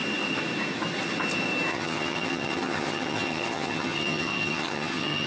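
Metro door-closing warning: a high, steady beeping tone with short gaps over the hum of the stopped train. Near the end two loud knocks sound about half a second apart as the sliding doors shut.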